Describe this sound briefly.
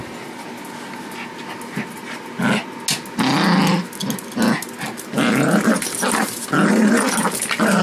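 Yorkshire terrier growling in repeated bursts while play-fighting with a toy.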